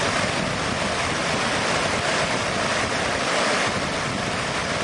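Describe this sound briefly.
Water rushing down a small waterfall over rocks on a stream.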